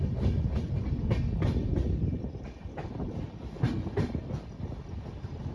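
Passenger train coaches running at speed: a steady low rumble with wind noise, and the wheels clicking irregularly over rail joints. One sharper knock comes about four seconds in.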